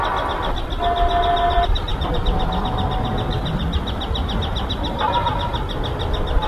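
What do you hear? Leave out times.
Birds calling over a steady low rumble, with a fast, even high-pitched pulsing running through most of it.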